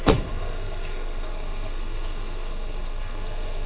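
Fire truck's engine running low and steady, heard inside the cab while it creeps through traffic, with faint regular ticking about twice a second. A single sharp thump comes about a third of a second in.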